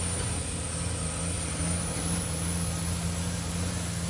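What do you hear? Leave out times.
Leyland truck's 411 engine running steadily under way, heard from inside the cab.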